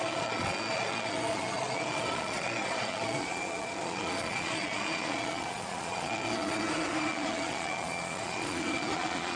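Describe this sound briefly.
Hart vacuum cleaner running steadily while it is pushed back and forth over carpet.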